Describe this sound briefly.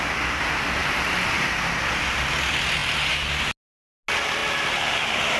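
Steady heavy road traffic passing close by: car, van, motorcycle and truck engines running, with a low engine drone and tyre noise.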